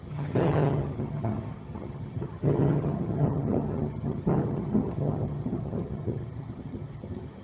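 Three thunder claps about two seconds apart over steady rain. Each clap rolls off, and the storm fades in the last few seconds.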